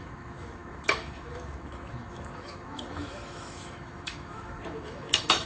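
Metal forks and spoons clinking against ceramic plates: a few sharp, spaced clinks, the loudest two close together about five seconds in.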